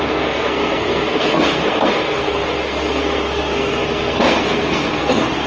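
Heavy tow truck diesel engine running steadily to power the crane hydraulics as a righted box truck is lowered onto its wheels, with a few short metallic knocks from the rigging and the settling truck. The loudest knock comes about two thirds of the way through.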